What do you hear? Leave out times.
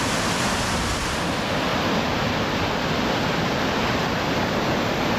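Fast-flowing river water rushing below a barrage, heard from right at the water's edge: a loud, steady, even noise with no let-up.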